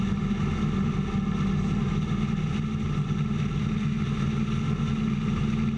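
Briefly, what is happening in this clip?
Motorcycle engine running steadily at highway cruising speed, with wind rushing over the microphone.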